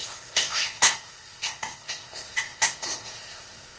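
Chopped onions sizzling in oil in a stainless steel pot as they are stirred, the utensil scraping and clicking against the pot about nine times at an uneven pace.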